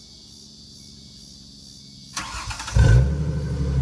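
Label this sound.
car exhaust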